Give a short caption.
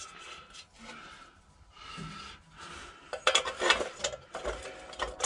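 Irregular metal clicks, knocks and scraping as the sheet-metal squirrel-cage blower wheel of an Onan diesel generator is worked back onto its hub by hand.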